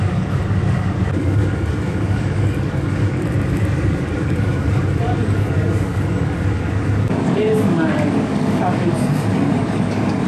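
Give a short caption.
Cooking in an enamel pot: a wooden spoon stirring thick stew.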